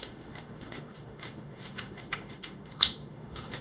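Crisp bites and chewing of unripe green mango slices: scattered short crunchy clicks, the loudest about three seconds in.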